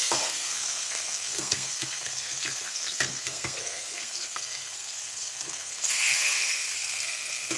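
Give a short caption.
Fish steaks frying in hot oil in a stainless-steel kadai.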